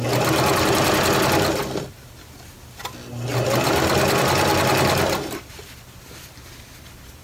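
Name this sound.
sewing machine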